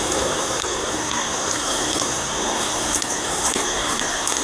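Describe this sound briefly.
Footsteps through forest undergrowth, with a few sharp snaps and cracks underfoot.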